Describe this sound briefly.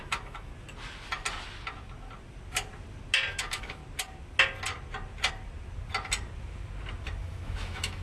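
Hand tools and metal parts clinking and tapping at a truck's air-brake chamber and slack adjuster: an irregular string of sharp metallic clicks with brief ringing.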